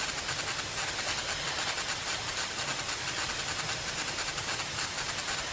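Steady rushing noise of wind and water washing past a sailboat's bow while it sails.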